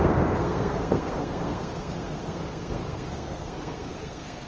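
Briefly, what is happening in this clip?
Steady rain falling.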